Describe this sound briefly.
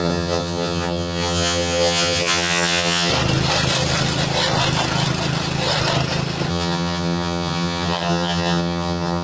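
Straw and grass chopper-grinder, driven by a 6.5 hp engine, running steadily while dry rice straw is fed in and milled to fine dust.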